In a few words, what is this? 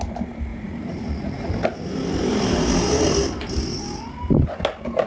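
screwdriver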